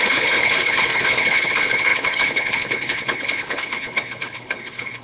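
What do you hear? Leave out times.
Gas-fired live steam model 0-4-0 Hunslet saddle tank running with its wheels turning free.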